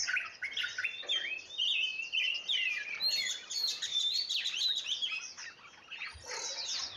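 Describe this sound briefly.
Several songbirds chirping and singing at once in quick, overlapping warbled phrases.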